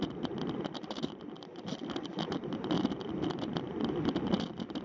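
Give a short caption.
Bicycle being ridden: steady rolling road noise with frequent rattles and clicks.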